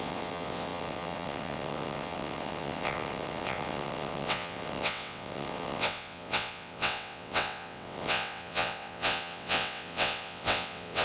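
Hammer blows on the top end of a wooden hammer handle, driving it down into the eye of a 10-pound railroad sledge head to seat it. A few spaced strikes come first, then a steady run of about two a second, all over a steady background noise.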